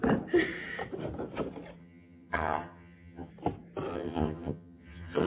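Items being handled and lifted out of a cardboard gift box: a string of short taps, knocks and scrapes, loudest near the end.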